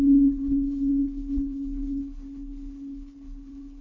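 Marimba holding a single middle-register note as a soft roll with yarn mallets. The mallet strokes are faintly heard at first and thin out as the note fades away.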